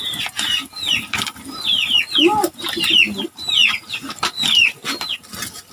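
Chicks peeping: many short, high chirps that fall in pitch, following one another quickly, with one lower cluck about two seconds in. Scattered light clicks from the wood fire crackling under the pan.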